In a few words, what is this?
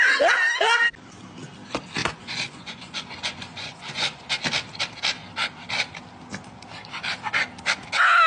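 dog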